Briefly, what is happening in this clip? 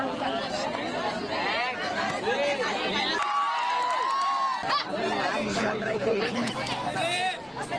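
Crowd of spectators shouting and chattering, many voices overlapping without a break.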